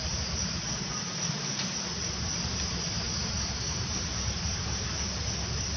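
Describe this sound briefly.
Steady, high-pitched chorus of insects trilling without a break, over a low rumble.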